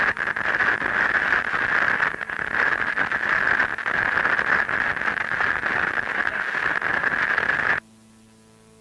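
Harsh crackling static, like a glitching videotape or a jammed signal. It cuts off suddenly about seven and a half seconds in, leaving only a faint steady hum.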